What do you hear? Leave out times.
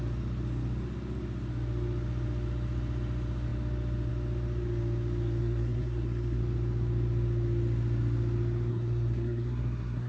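Diesel engine of a Hitachi Zaxis long-reach excavator on a floating pontoon, running steadily under working load as the boom and bucket dig and lift river mud, with slight shifts in level.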